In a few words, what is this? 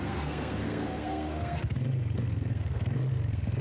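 motorcycle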